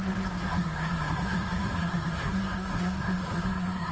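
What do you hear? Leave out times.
Blade 350QX quadcopter's four brushless motors and propellers humming steadily in flight, the pitch wavering up and down as the motors change speed, over a low rumble.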